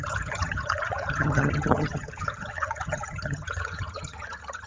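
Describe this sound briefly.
Shallow water trickling steadily along a muddy irrigation ditch.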